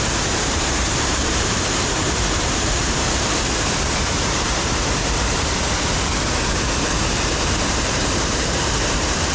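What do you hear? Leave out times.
Waterfall rushing, a steady, even noise of falling water.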